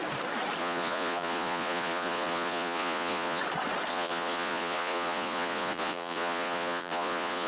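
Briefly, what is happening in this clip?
Shallow river running steadily over a stony bed: an even rush of flowing water.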